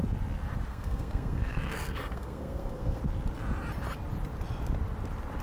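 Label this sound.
passing car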